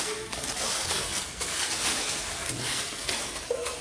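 Packaging wrap being handled and pulled apart: a continuous crinkling rustle with many small crackles.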